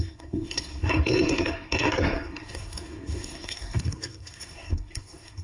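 Small clicks and brief rustles of tweezers and watch parts being handled on the bench. The handling is loudest about one and two seconds in, with a sharp tick near the end.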